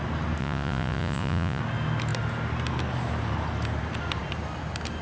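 A steady low engine hum, like a motor idling, over a wash of outdoor noise, with a few light clicks.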